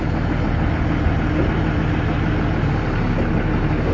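Heavy diesel engine running steadily at a low, even idle.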